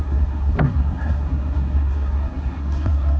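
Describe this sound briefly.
A steady low rumble throughout.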